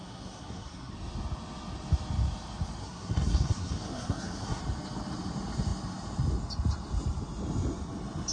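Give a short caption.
Case IH Steiger 620 Quadtrac's Cummins 15-litre six-cylinder diesel working under load as it tows a loaded earth scraper, with the rumble of its rubber tracks rolling over dirt.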